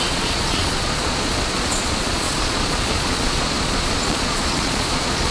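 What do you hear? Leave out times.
Outdoor ambience: a steady, high insect chorus over an even hiss, with a few short, high chirps now and then.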